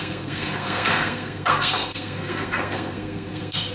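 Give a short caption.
Clinks and knocks of a metal spoon and bowls being handled on a table, with soft rustling early on. A few separate sharp clatters follow.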